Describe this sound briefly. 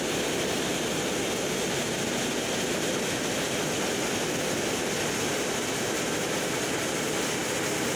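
Large water-cooled diamond circular saw blade cutting through a granite block: a steady rushing, grinding noise of the blade and its spraying coolant water.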